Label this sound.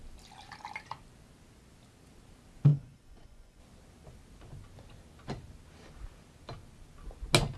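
pouring liquid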